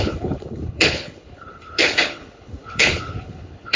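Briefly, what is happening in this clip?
Backup alarm of a site vehicle pulsing.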